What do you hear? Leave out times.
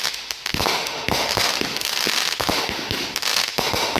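200-gram consumer firework cakes firing: a dense, rapid barrage of shots and crackling for a little over half the time.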